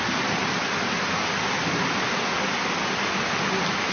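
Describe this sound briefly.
A steady, even rushing noise that does not change, with a faint low hum under it.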